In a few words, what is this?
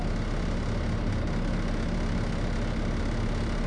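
diesel locomotive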